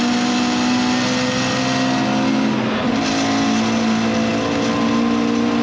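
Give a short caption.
Lotus Cortina's twin-cam four-cylinder race engine heard from inside the cockpit, accelerating hard out of a corner with its note climbing.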